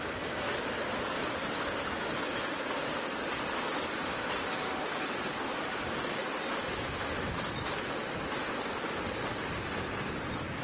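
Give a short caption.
Santa Fe intermodal freight train of trailers on flatcars rolling past: a steady loud rumble with the clatter of wheels over the rail joints.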